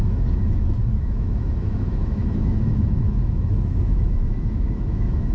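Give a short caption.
Steady low rumble of a car driving along: road, tyre and engine noise heard from the moving car.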